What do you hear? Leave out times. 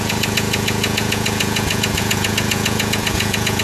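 Starter solenoid on the Oliver 770 tractor clattering in a rapid, even run of clicks without the engine cranking. The owner puts this down to the key switch he uses to bridge the wiring passing current on its own. Under it a small generator engine runs with a steady hum.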